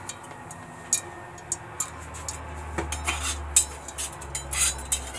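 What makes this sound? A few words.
cooking pot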